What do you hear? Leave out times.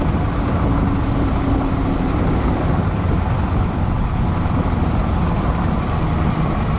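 Kirovets K-700 tractor's turbocharged diesel engine running steadily while driving, with a deep, even rumble.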